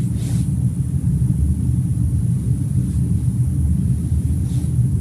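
Low, steady room hum with a faint high whine, and two soft, brief swishes, about half a second in and near the end, from a paintbrush stroking metallic paint onto a plastic egg.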